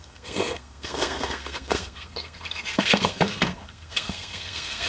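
Close-up mouth sounds of eating black bean noodles (jajangmyeon): slurping the noodles in, then wet chewing in short, irregular bursts, with a quick cluster of smacks about three seconds in.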